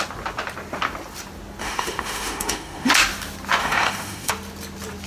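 Paper rustling and light clicks and knocks as paper question slips are handled and drawn from a plastic bowl, with one sharper snap about two and a half seconds in.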